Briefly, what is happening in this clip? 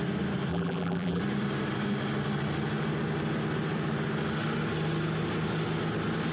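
Diesel engines of an oilfield cementing pump truck running at high revs, driving its triplex pumps in fourth gear and its engaged centrifugal pumps.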